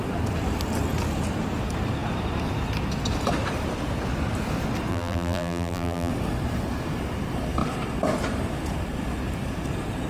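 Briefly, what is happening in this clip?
Steady city traffic noise, with a few brief sharp knocks scattered through it.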